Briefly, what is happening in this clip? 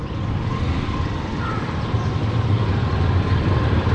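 Street traffic: vehicle engines running and passing in a steady low rumble.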